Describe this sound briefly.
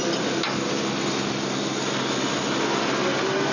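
Fishing boat's engine running steadily under a constant wash of water noise from the churning wake, with a few sharp clicks of gear.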